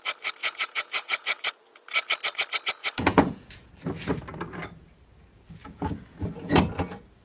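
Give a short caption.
Hand file rasping across a metal rod clamped in a bench vise, filing a flat spot for a set screw.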